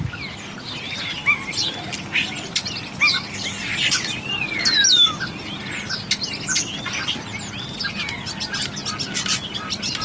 Soundscapes > Nature
Moorland Park, Cardiff - Birds Chatter and Sing
Birds chatter and sing in the brambles in Moorland Park, Splott, Cardiff. January.